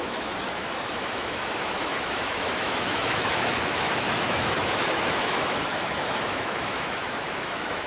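Sea surf: a steady wash of water noise, with one wave swelling to its loudest about three and a half to four and a half seconds in and then fading back.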